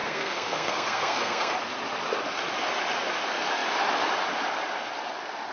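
Small sea waves washing onto a sandy, rocky shore: a steady wash that fades out and stops just before the end.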